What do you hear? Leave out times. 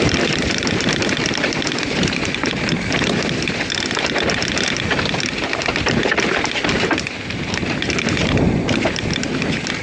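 Mountain bike riding down a rocky trail: tyres crunching over rock and gravel, with the bike clattering and ticking throughout.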